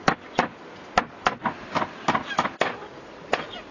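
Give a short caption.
Meat cleaver chopping through raw beef ribs on a wooden chopping block.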